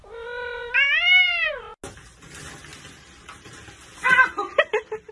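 A cat's long, drawn-out meow, held steady and then rising and falling in pitch, lasting about a second and a half. Near the end come several short, sharp cries.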